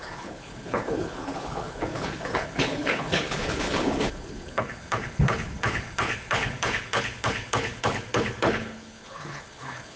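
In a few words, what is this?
hammer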